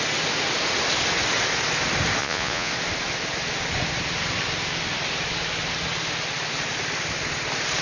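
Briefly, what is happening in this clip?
Ocean surf.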